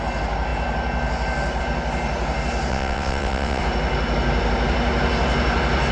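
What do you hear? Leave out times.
Diesel commuter train passing close by, led by an EMD F59PHI locomotive.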